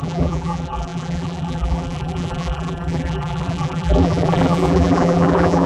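Wind buffeting the microphone of the SlingShot capsule's onboard camera as the capsule moves through the air, a steady low rumble that swells into a louder rushing noise about three and a half seconds in.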